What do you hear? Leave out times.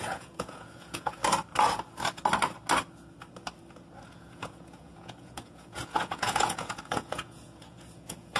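Plastic wire-harness connectors being handled and pushed into a refrigerator control board's sockets: scattered plastic clicks and rustling of wires.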